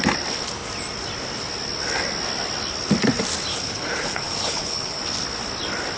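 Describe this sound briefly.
Steady high-pitched drone of insects, typical of crickets.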